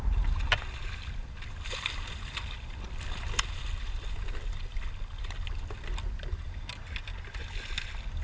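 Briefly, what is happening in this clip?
Water splashing as a hooked cobia thrashes at the surface beside a kayak and is scooped into a landing net, with a few sharp knocks and a steady low rumble underneath.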